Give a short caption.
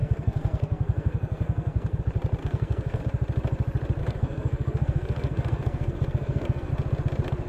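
Small motorcycle engine running at a steady speed, its even rapid firing pulse unchanged throughout.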